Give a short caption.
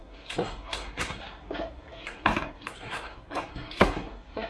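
A large flat cardboard package being handled on a workbench: a string of sharp knocks, taps and rubs of cardboard.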